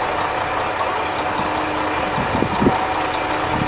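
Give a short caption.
Diesel railcar approaching from a distance, its engine a steady hum with a constant low tone.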